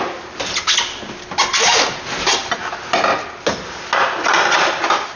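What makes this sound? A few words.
whistling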